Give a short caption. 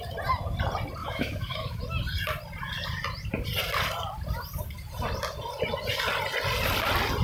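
Small waves washing onto a sandy shore.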